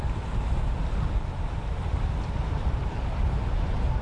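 Steady low rumble of wind on the microphone, with faint background noise of water.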